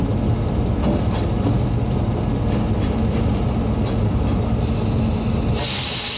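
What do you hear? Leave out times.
Special train hauled by steam locomotive CT273 and diesel locomotive R123 running along: a steady engine drone and rumble.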